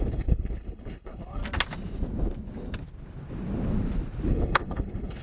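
Strong gusty wind buffeting the microphone, a heavy rumble, with a few sharp clicks and knocks of kite gear being handled in the back of a van and a brief voice sound about one and a half seconds in.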